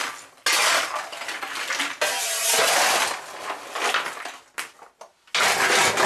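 Lumps of coal clattering and scraping against one another as they are stirred by hand with sorbent powder, in several separate bursts. About five and a half seconds in, a last burst of clatter as coal is shovelled into the boiler's feed door.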